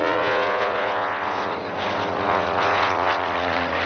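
Pitts Special aerobatic biplane's piston engine and propeller droning loudly in flight, the pitch sliding lower and shifting as it manoeuvres.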